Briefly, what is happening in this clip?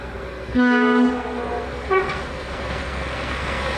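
Vintage railcar horn.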